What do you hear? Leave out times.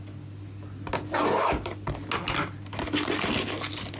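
Clear plastic wrapping being torn and crinkled off a trading card pack, with cards and cardboard handled in between: irregular bursts of rustling and tearing with small clicks.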